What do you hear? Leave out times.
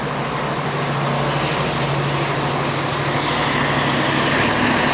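Class 70 diesel-electric locomotive (GE PowerHaul V16) hauling a container train.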